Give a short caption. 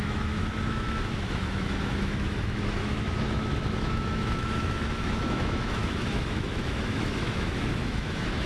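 Kawasaki Z900's inline-four engine running under way.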